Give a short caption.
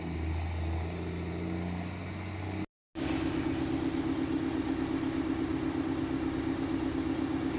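Heavy diesel truck engine running at a steady speed close by, a constant drone with a fast even pulse.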